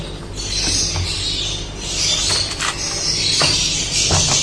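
Kitchen knife scraping and cutting the soft seedy core out of pieces of bottle gourd, in several short scraping strokes with a few light clicks.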